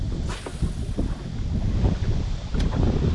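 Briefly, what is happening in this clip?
Water lapping against a small boat's hull, with a few sharp knocks.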